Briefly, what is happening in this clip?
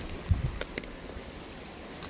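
Large fresh banana leaf rustling and crackling in several bursts as it is gripped and handled, over a steady background hiss.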